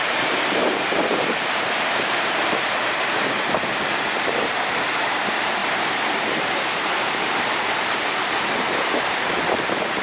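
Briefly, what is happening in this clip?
Loud, steady rush of water from a surf-simulator wave machine, a thin sheet of water pumped up the ramp under a rider, with wind on the microphone.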